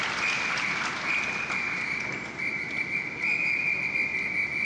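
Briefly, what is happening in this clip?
Theatre audience applauding.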